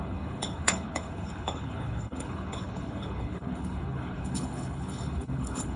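Steel spoon clinking and scraping against a ceramic plate while mixing spice powders, with a few sharp clinks in the first two seconds over a steady low hum.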